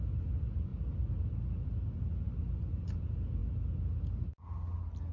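Shinkansen bullet train running at speed, heard from inside the carriage as a steady low rumble. About three-quarters through, the sound cuts out abruptly and gives way to a steadier low hum with a faint high tone.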